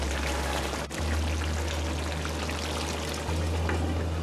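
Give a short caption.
Thick chicken and green papaya curry simmering in a pan, the sauce bubbling with small pops and spatters, while a spoon stirs it.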